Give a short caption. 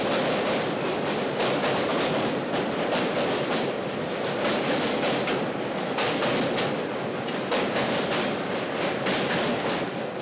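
Electric passenger train running at speed, heard from an open coach door.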